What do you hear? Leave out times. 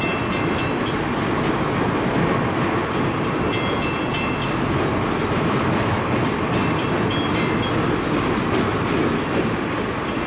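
Double-stack intermodal train's container well cars rolling past: a steady rumble of steel wheels on rail.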